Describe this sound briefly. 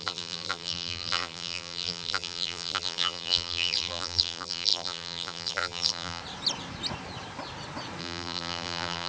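Newly hatched chicks peeping rapidly around a broody hen on her nest, while the hen clucks low and steady.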